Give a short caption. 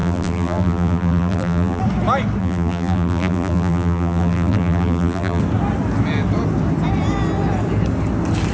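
Two long held kiai shouts from kendo fighters.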